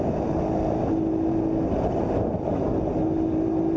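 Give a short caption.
Honda CG Titan 125's single-cylinder four-stroke engine running at a steady cruising speed, with wind buffeting the camera microphone. The engine's steady note fades in and out a few times under the rush of wind and road noise.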